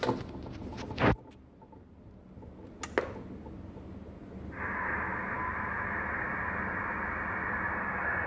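ICOM IC-725 HF receiver switched on, with a sharp click near the start; about four and a half seconds in, a steady hiss of band noise from its speaker on 7 MHz USB starts, the noise used as the reference for checking its S-meter.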